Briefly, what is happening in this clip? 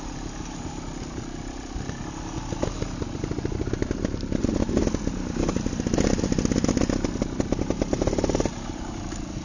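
Trials motorcycle engines running at low speed on a steep downhill trail, the throttle worked in short bursts with the pitch rising and falling.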